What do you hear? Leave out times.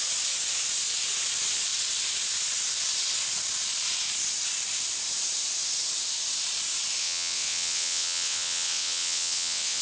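Geared Shay steam locomotive working up a grade with a loud, steady hiss of steam.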